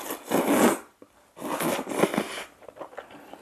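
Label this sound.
eating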